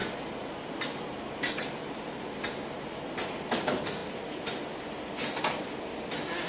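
Boots stepping along a locomotive's steel side walkway, a sharp knock roughly every second over steady background noise, with a louder metallic clatter near the end.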